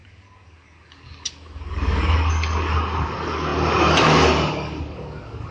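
Motor vehicle engine going past: it comes in about one and a half seconds in, is loudest a little past the middle, then eases off.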